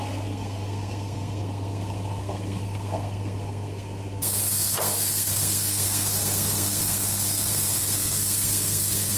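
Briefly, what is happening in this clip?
Swordfish steaks sizzling on a hot gas barbecue grill.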